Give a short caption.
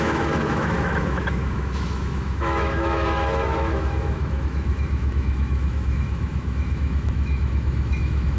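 A CSX freight train's diesel locomotive sounds its multi-note air horn in a series of about seven blasts, the early ones long and the later ones shorter, as it approaches a road grade crossing. Under the horn there is a steady low rumble from the passing locomotives.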